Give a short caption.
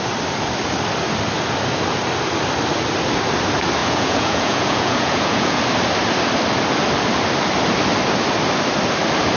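A fast mountain river rushing over boulders in white-water rapids.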